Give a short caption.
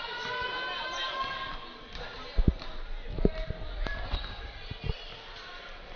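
A basketball dribbled on a gym floor.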